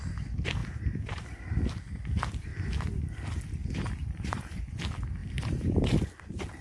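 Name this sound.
footsteps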